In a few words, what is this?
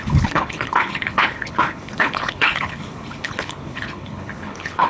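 water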